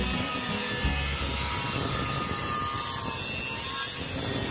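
Angle grinder with a thin cut-off disc cutting through galvanized steel box section, a steady grinding cut with no pauses.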